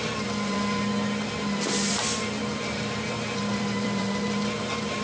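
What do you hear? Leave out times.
Hand tools clinking against metal bolts and the concrete floor while a motorcycle's crash bar mounting bolts are loosened and removed: a few sharp clinks.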